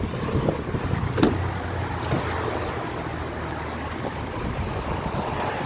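A steady low motor hum under a light background hiss, with a single short click about one and a half seconds in.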